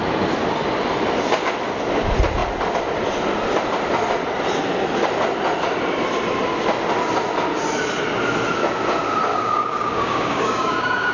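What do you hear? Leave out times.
Bombardier R179 subway train pulling into the station.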